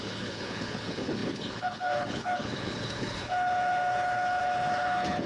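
A vehicle horn gives three short toots about two seconds in, then one long blast of about two seconds, over the steady rumble of a moving vehicle in traffic.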